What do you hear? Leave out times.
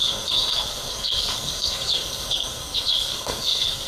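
Small birds chirping: quick, high chirps repeating throughout, with a few soft knocks.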